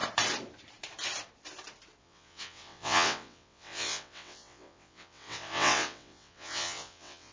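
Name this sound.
paper tearing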